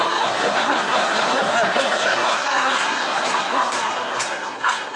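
Live audience laughing together, easing slightly toward the end, with a few sharp claps scattered through it.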